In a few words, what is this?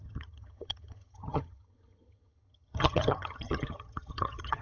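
water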